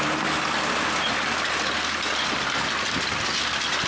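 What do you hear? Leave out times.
New Holland TM130 tractor's diesel engine working hard under the load of a Kverneland reversible plough, a steady drone with a whine.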